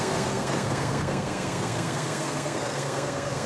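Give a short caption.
Engine and road noise from inside a moving vehicle, with a steady low hum and the engine note slowly rising and falling.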